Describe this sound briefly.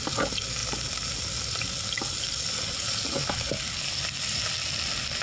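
Chopped onions and garlic sizzling in hot oil in an aluminium pot over a wood fire, stirred with a wooden spatula that knocks and scrapes against the pot now and then.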